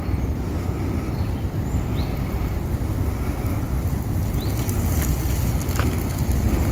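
Steady low rumble of wind buffeting the microphone during an outdoor walk, with a few sharp clicks and a couple of faint short high chirps.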